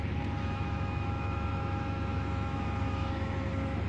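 JCB 3DX backhoe loader's diesel engine running steadily while the backhoe arm lifts and swings a loaded bucket, a low drone with a high, steady whine over it.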